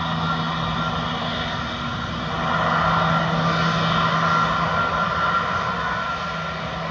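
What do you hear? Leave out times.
Airbus A320neo's twin Pratt & Whitney geared turbofan engines running at low taxi power as the airliner turns onto the runway.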